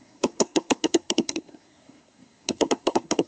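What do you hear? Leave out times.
Wooden mallet striking a steel chisel to chop a mortise in a wooden post.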